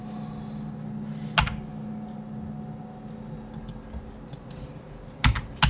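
Computer keyboard keys and mouse buttons clicking while working in 3D software: a click about a second in, a few faint ones in the middle and a louder pair near the end, over a faint steady hum.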